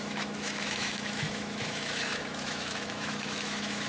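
Bubble wrap and plastic packing crinkling faintly as it is handled, with a few small clicks, over a steady low electrical-type hum.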